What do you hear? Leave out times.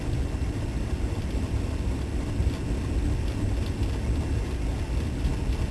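Diesel locomotive running with a steady low rumble.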